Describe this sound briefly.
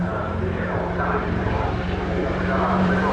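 Historic racing cars on track, engines running hard as they approach and pass. One engine's pitch climbs slightly.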